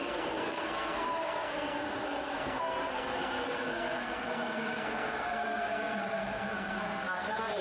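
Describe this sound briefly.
Onboard sound of a JR East E233-series electric train in a motor car.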